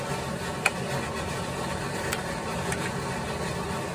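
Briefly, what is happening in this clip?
A ceramic spoon stirring chunks of white radish in a pot of soup, clicking against the enamel pot a few times.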